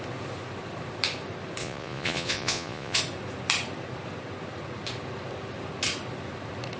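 Plastic back cover of an HTC HD7 phone clicking and snapping as it is unclipped and slid off the handset: a scattered series of sharp clicks, bunched together in the first half, over a steady background hiss.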